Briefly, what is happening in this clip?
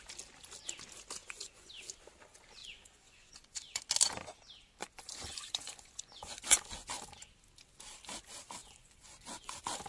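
Rohu fish being scaled and cut against an upright blade: irregular spells of scraping and rasping as the scales come off, with sharp clicks and knocks of the fish and blade against the tray and stone.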